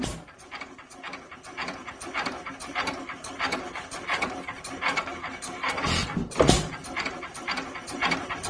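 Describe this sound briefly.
International Harvester hit-and-miss stationary engine with buzz-coil ignition running.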